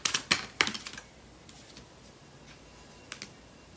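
Tarot cards being shuffled and handled: a quick run of sharp card clicks and slaps in the first second, then quiet apart from a couple of light clicks after about three seconds, as a clarifier card is drawn.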